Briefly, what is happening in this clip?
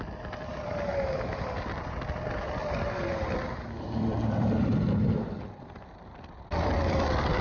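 Highway traffic passing close by.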